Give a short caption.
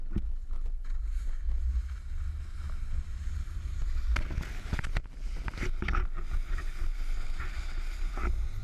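A snowboard riding down a packed-snow slope: the board scraping and hissing over the snow under heavy wind rumble on the microphone, with a few sharp knocks along the way.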